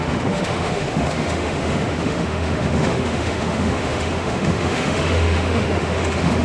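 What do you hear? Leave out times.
Steady engine and road noise from inside a moving vehicle's cab, with tyres on a rain-wet road and a low hum underneath.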